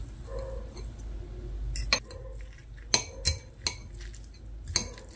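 Metal spoon and fork clinking against a ceramic bowl while breaking into a fried egg over rice, about half a dozen sharp, irregular clinks.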